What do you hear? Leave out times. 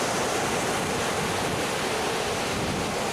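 Sea surf breaking and washing up a sandy beach: a continuous rushing hiss that swells and eases with the waves.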